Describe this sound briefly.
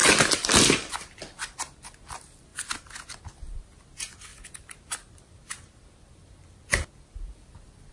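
Hands squeezing and kneading soft slime: sticky clicks and crackles as it is pressed and pulled apart, in several busy spells with quieter pauses between.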